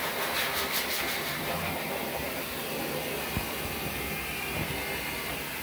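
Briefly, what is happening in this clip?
High-velocity pet force dryer blowing air through its hose and nozzle onto a wet dog's coat.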